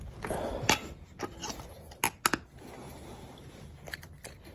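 A pointed metal tool piercing and working a hole in a thin metal mason jar lid: a short scrape, then scattered small metallic clicks over the next two seconds, and two more clicks near the end.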